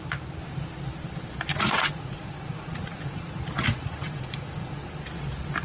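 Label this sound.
binder pages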